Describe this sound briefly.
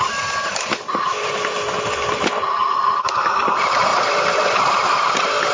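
Radio-controlled dump truck's small electric drive motor and gearbox whining as it drives.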